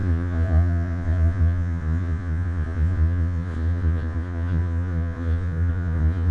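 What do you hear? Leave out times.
Daegu Metro Line 3 straddle-beam monorail train, heard from inside the car, pulling away and running along the elevated guideway. Its rubber-tyred running gear gives a steady low rumble, and faint motor whines drift slightly in pitch above it.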